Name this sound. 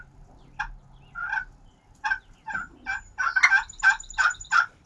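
turkey call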